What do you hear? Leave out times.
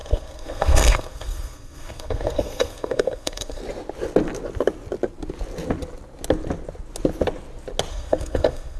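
Scattered plastic clicks and knocks as a wiring loom's clips are prised off the back of a plastic car bumper with a screwdriver.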